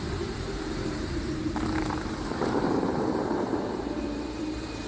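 Steady outdoor rumble and hiss picked up by a phone microphone, swelling a little about halfway through and cutting off abruptly near the end.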